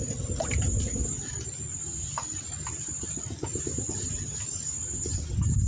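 A steady high-pitched insect trill, like crickets, runs throughout. Beneath it is a low, uneven rumbling noise that grows louder about two-thirds of the way through.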